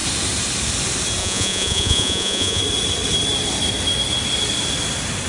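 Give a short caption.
Traffic driving through a flooded road: a steady, loud wash of engine, tyre and water noise. Brief high squealing tones come and go several times.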